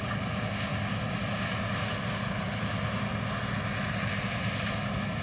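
New Holland combine harvester cutting grain: a steady drone of its diesel engine and threshing machinery, with no change in pitch.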